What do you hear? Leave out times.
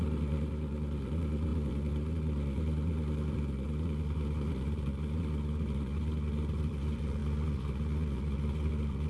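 Cammed Chevrolet Silverado V8 (Brian Tooley Racing stage 4 cam, long-tube headers, 3-inch true duals with X-pipe and Black Widow Venom 250 mufflers) on a cold start.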